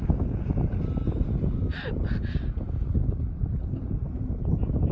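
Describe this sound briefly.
Gusty wind buffeting the phone's microphone, with a jet ski's engine running out on the water.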